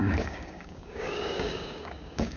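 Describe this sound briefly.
Close-up eating sounds: wet chewing with sharp mouth clicks and smacks, and fingers squishing rice into curry gravy.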